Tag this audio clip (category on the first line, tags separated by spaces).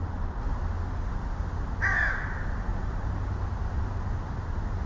Soundscapes > Nature
meadow nature phenological-recording alice-holt-forest natural-soundscape field-recording raspberry-pi soundscape